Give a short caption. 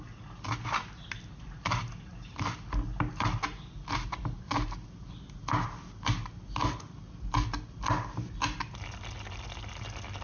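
Kitchen knife chopping raw peeled shrimp on a wooden cutting board.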